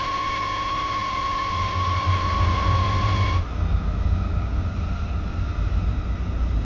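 Steady high whine of a jet turbine over a low rumble. It cuts off abruptly about three and a half seconds in and gives way to a heavier low rumble with wind buffeting the microphone.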